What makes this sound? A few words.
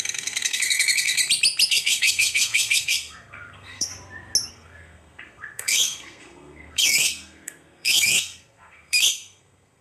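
lovebird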